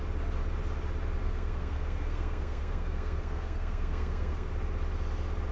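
A loud, steady low hum with a faint buzz above it, unbroken throughout.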